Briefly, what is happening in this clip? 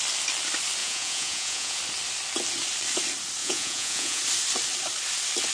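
Moringa (drumstick) flowers and green peas sizzling in hot mustard oil in a metal kadai, with a steady hiss.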